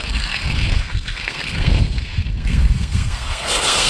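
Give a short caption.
Pressurised water hissing and spraying out at a duct-taped hose connection to a dock water outlet.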